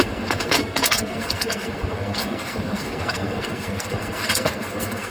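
Hard plastic parts of a new cordless stick vacuum clicking and knocking as they are handled and fitted together. There is a cluster of sharp clicks about half a second in, two more near the end, and then one loud snap.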